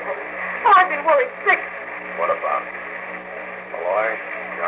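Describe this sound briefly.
Voices speaking on an old, band-limited radio broadcast recording, coming in short bursts, over a steady hum and hiss.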